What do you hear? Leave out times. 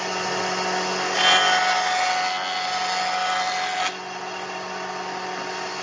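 Jointer running with a steady hum while its spinning cutterhead planes a rough wooden beam.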